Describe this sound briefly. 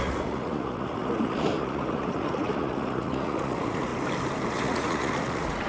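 Steady rush of the Kenai River's fast-flowing current, an even hiss of moving water.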